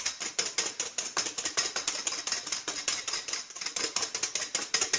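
Wire balloon whisk beating egg whites in a stainless steel bowl: rapid, even clicking of the wires against the metal, many strokes a second. The whites are almost whipped to soft peaks.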